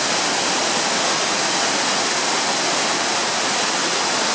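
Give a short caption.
Large waterfall pouring over a rock ledge into a pool: a steady, dense rush of falling water with no let-up.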